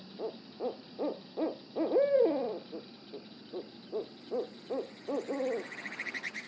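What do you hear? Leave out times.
Night-time animal calls.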